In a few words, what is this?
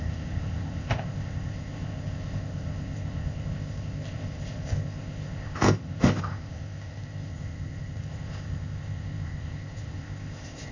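machine hum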